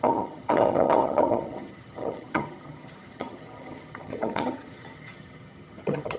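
Irregular metal clinks and knocks as a stuffing box and trim assembly is set back into a high-pressure control valve body and a wrench is fitted on it and turned to tighten it. The clatter is busiest about half a second in and again near the end.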